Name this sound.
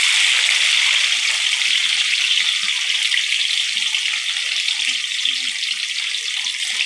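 frying oil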